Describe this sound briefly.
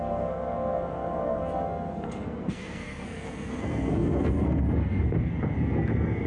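Seibu 2000 series commuter train standing at a platform.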